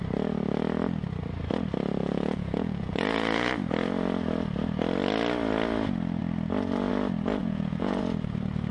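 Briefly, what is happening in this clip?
Dirt bike engine revving up and down as it climbs a rough trail, its pitch rising and falling with the throttle. Clatter and scrape of the bike over rocky ground mixes in.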